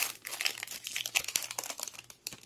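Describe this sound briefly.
Crinkly wrapper of a Panini Elite basketball card pack being handled and torn open by hand.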